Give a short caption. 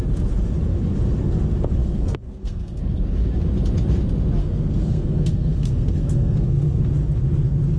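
Cabin noise inside an Airbus A320 with CFM56-5B engines rolling out on the runway after touchdown: a loud, steady rumble of engines and wheels.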